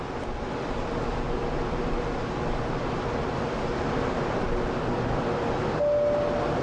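Jet aircraft engine noise: a steady rumble with a constant hum running through it. A brief, brighter steady tone sounds about six seconds in.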